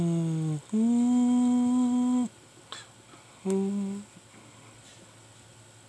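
A person humming three held notes: a long note sliding slightly down, a longer steady note a little higher, and a short note about three and a half seconds in.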